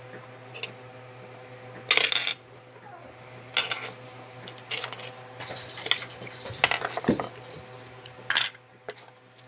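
Metal ball chain and dog tag clinking and rattling as they are handled and set down on a wooden tabletop, along with knocks from a hard plastic capsule being handled. The sound comes as a run of short clattering bursts, the loudest about two seconds in.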